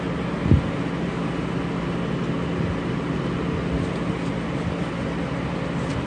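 Steady background hum and hiss with a constant low tone, like a running fan or air conditioner. One dull thump sounds about half a second in.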